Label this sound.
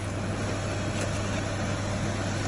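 kitchen noise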